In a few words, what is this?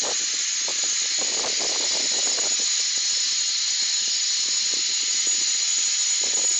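machine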